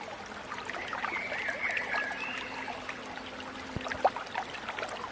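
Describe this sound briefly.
Shallow water trickling and bubbling over algae-covered rock, a steady running-water sound made up of many small drips and splashes.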